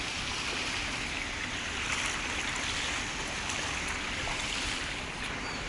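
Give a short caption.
Floodwater running, a steady rushing of water.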